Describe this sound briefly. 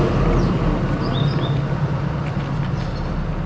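A vehicle passing along the street.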